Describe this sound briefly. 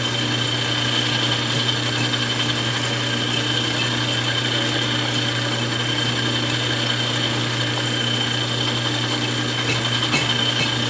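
Metal lathe running steadily with a constant hum and a high whine as the tool is fed into a workpiece that runs nowhere near square, making an interrupted cut.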